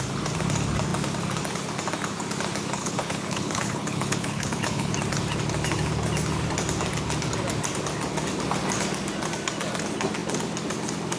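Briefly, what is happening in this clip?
Hooves of two gaited horses (Tennessee Walking Horse type) beating rapidly and evenly on asphalt at a fast singlefoot gait, a quick stream of clip-clops, over a steady low hum.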